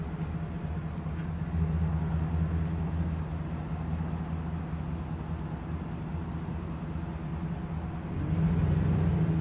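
Chevrolet Silverado 2500HD pickup's V8 engine running at low speed while slowly reversing a travel trailer, with a brief rise in engine sound near the end. A short bird chirp comes about half a second in.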